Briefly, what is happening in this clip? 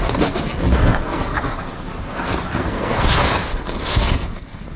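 Footsteps in snow: irregular crunching and scuffing, with a few sharp clicks.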